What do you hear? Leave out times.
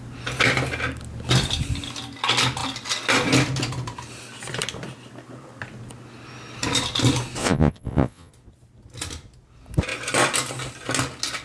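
Hard plastic pieces of an Iron Man vs Hulk battle toy clattering and clicking as they are handled, in irregular knocks of varying loudness, over a low steady hum.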